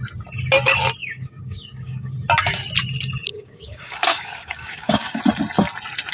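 Stone pestle grinding cumin on a flat stone slab, with a sharp knock about half a second in. Near the middle a metal wok lid clinks and rings as it is lifted, and then the fish curry bubbles in the open wok.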